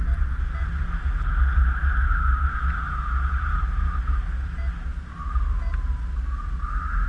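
Paragliding variometer giving a tone that wavers in pitch with the glider's climb rate, dipping lower about four and a half seconds in and rising higher near the end as the lift strengthens. Steady wind rush on the microphone underneath.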